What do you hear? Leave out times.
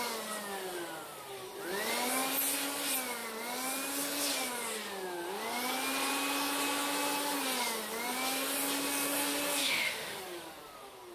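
Handheld electric blower cleaning dust out of an opened laptop.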